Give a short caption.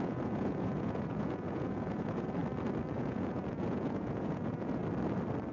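Steady rushing wind noise, with a faint wavering hum running underneath.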